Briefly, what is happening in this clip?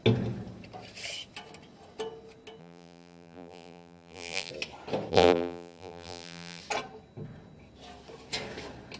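A cast aluminium heated bed plate being shifted by hand on its metal standoffs over an aluminium T-slot frame: scattered knocks and scrapes of metal on metal.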